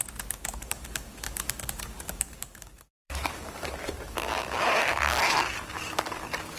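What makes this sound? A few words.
laptop keyboard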